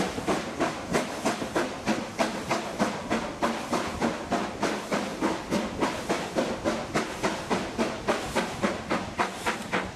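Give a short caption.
Steam locomotive working hard.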